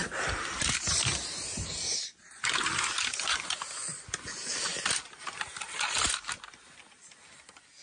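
Handling noise from model toy cars and the phone being moved about over bedding: a series of sharp clicks and knocks with rustling between them. It dies down to faint rustling for the last second and a half.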